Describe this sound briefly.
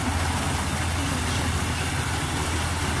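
A stream of water from an outdoor wall spigot pouring and splashing into a plastic kiddie pool, a steady hiss. A steady low hum runs underneath it.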